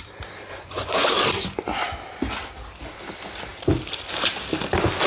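Bubble wrap rustling and crinkling in bursts as a bubble-wrapped unit is gripped and pulled loose from a packed plastic crate, with a single knock about three and a half seconds in.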